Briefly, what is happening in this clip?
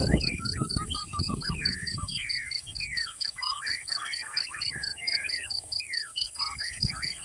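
Many birds chirping in quick sweeping calls over a rapid, even pulsing high call, like an insect's. A loud low rumble.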